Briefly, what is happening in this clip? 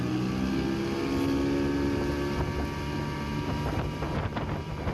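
1984 Evinrude 6 hp two-stroke outboard running steadily at speed, pushing a small boat at about 14 mph. It runs smoothly on a home-made hex-socket drive that replaced its washed-out crankshaft splines.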